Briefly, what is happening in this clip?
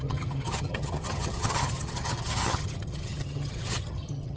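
Cardboard box being opened and a new paper oil filter element pulled out of its plastic bag.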